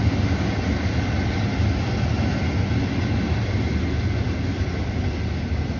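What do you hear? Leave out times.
ET22 six-axle electric freight locomotive and a long string of gas tank wagons rolling past on the rails with a steady heavy rumble.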